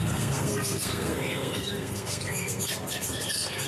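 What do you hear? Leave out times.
Many caged birds chirping in scattered short, high calls over the general din of a bird market.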